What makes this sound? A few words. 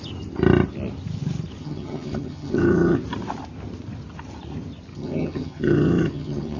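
bison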